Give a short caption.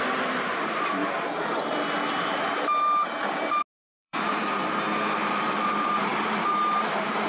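Diesel engines of a SHACMAN dump truck and heavy earthmoving machines running.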